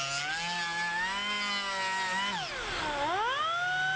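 Small right-angle grinder with a sanding disc running as it grinds down a fiberglass hull, a high whine that shifts in pitch as the tool is worked. About three seconds in, the whine drops sharply and climbs back up.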